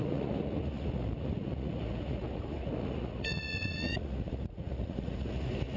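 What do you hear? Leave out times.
Wind rushing hard over the microphone of a paraglider in flight.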